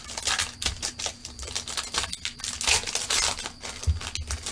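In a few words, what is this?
foil wrapper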